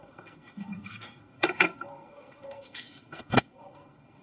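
Sharp clinks and knocks of hard objects around a glazed ceramic bonsai pot being filled with potting mix: a quick pair a little under two seconds in, a few lighter ticks, and a louder single knock about three and a half seconds in, over faint scraping of hands in the soil.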